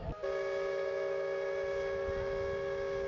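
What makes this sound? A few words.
steam whistle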